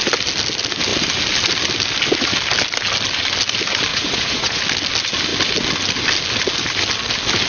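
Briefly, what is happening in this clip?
Bicycle tyres rolling over a gravel track: a steady crackling hiss with frequent small clicks and a few sharper knocks.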